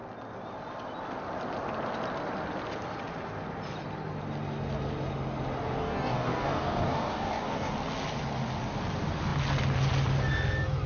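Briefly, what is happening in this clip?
A large vintage Mercedes-Benz 600 limousine driving up: engine and road noise grow steadily louder as it approaches.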